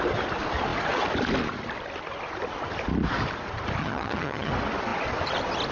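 Water sloshing and splashing as a herd of hippos moves through a river, with a short low thump about three seconds in.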